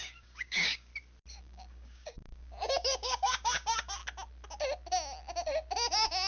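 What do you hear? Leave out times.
A run of recorded laughter clips spliced one after another, several different voices laughing in quick bursts.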